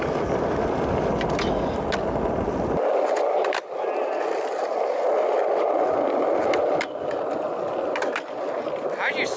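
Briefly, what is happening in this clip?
Skateboard wheels rolling over rough concrete, the rumble stopping and starting as skaters push off and roll out.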